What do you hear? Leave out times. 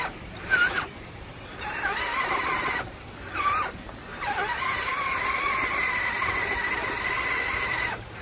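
RC4WD Trail Finder 2 scale truck's electric motor and gearbox whining under throttle, pitch rising and falling.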